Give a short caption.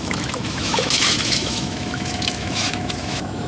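Wet gill net being hauled over the side of a wooden boat, with water splashing and pouring off the mesh in several short bursts.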